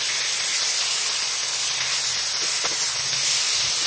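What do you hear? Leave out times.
Fish steaks frying in hot oil in a wok, a steady sizzling hiss.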